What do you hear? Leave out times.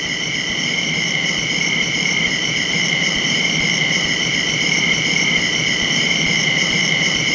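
Steady chorus of calling insects.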